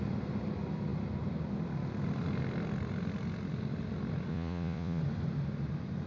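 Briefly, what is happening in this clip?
A procession of motorcycles riding past one after another, their engines running continuously, with pitch rising and falling as individual bikes pass and rev.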